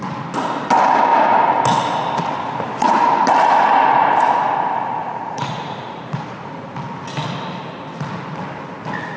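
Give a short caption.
A racquetball being hit by racquets and smacking off the court walls and floor, each hit ringing with a long echo in the enclosed court.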